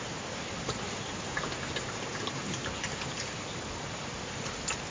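European badger chewing chips, a scatter of soft clicks and smacks, the loudest near the end, over a steady background hiss.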